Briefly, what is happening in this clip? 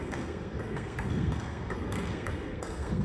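Table tennis ball being played: a string of sharp, irregularly spaced clicks as the ball strikes paddles and table. Two or three brief high squeaks come through.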